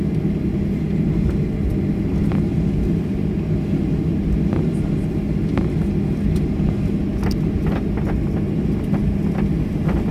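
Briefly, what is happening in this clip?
Cabin noise inside a Boeing 737-900 taxiing: a steady low rumble of its CFM56 engines at low thrust and the rolling gear, with scattered light knocks and rattles.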